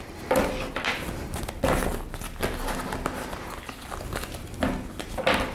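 A deck of tarot cards being shuffled by hand: irregular soft papery slaps and rustles as the cards are pushed through and squared.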